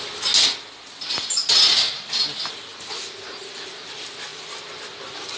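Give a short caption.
Iron barred gate's sliding bolt drawn back and the gate rattled open.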